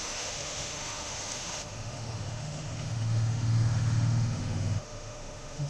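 Sliced onions frying in oil in a metal pot, a steady sizzle. From about two seconds in, a low hum rises under it and cuts off suddenly about five seconds in.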